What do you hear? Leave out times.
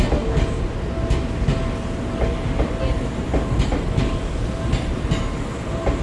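Electric commuter train running past over a level crossing, its wheels clicking steadily over the rail joints.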